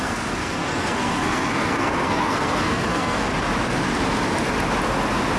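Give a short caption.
Road traffic on a city street: vehicles passing one after another, the noise swelling and fading as each goes by.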